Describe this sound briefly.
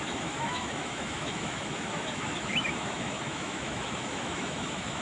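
Swollen river rushing over rocks in a steady roar of white water.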